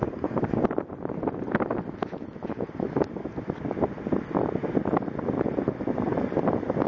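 Wind buffeting the microphone: a loud, rough, gusty rumble that flutters up and down throughout.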